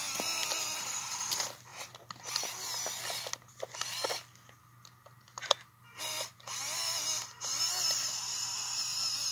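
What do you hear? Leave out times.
WPL C24 RC truck's upgraded stage-3 electric motor and gearbox whining, pitch wavering with the throttle.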